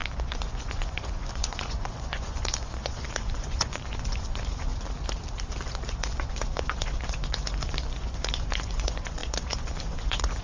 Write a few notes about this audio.
Following a misty, drizzly morning recorded rain drops falling from an Oak tree onto damp ground. Some higher pitched sounds are drops falling onto a metal gate. Tascam DR-05 built-in microphone.